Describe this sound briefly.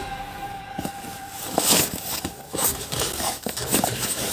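Clothes being handled in a wardrobe.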